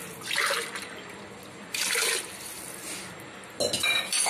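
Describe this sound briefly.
Water poured from a tumbler into a pressure cooker of rice and vegetables in a series of short pours.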